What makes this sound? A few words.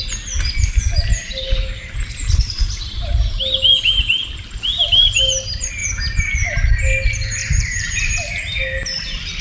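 cuckoo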